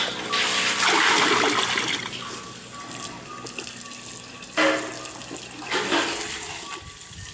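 Water splashing and sloshing in a cement trough where a water buffalo is drinking, in a few short bursts. A sharp knock comes just at the start, the loudest sound.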